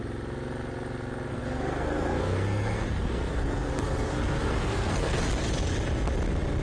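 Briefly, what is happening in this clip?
Moto Morini motorcycle engine idling.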